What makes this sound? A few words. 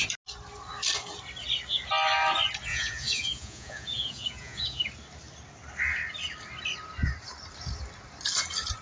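bird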